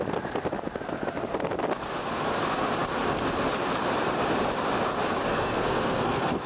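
Hurricane-force wind and driving rain: a dense, steady rush of noise with wind buffeting the microphone. It grows steadier and a little louder about one and a half seconds in.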